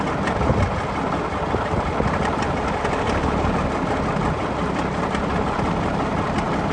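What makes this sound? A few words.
tractor engine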